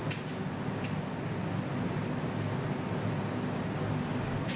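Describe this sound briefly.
Large floor fan running with a steady rushing hum.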